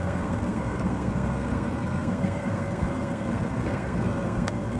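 Vehicle engine idling steadily as a low rumble, heard from inside the vehicle, with one light click near the end.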